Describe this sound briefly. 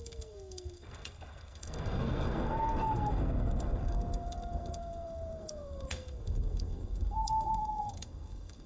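Night-time animal sounds.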